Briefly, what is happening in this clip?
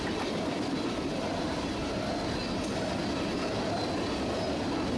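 Empty railroad tank cars of a CSX oil train rolling past close by: a steady, loud rumble of steel wheels on the rails, with no break.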